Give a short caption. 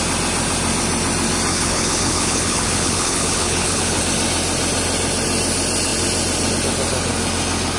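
Hyundai hydraulic excavator's diesel engine running steadily, heard up close from on top of the machine's engine hood.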